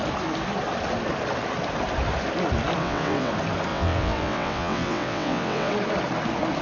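Shallow stream of volcanic runoff running steadily over rocks.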